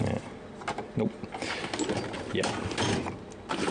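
Steel Craftsman tool-chest drawers being shut and pulled open, with several metal clatters and scrapes of the drawers on their slides and of loose cutters and bits shifting inside.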